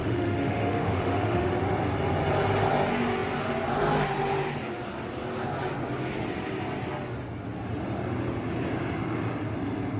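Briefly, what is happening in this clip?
A pack of dirt-track race cars running at racing speed around the oval, engines continuously loud and rising and falling as the cars pass.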